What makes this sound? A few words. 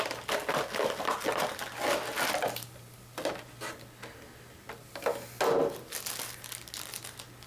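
plastic packaging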